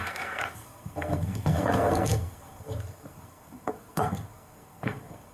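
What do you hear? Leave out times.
Plastic K'nex rods and connectors being handled and snapped together: faint, irregular sharp clicks with a few longer stretches of plastic rattling and rubbing.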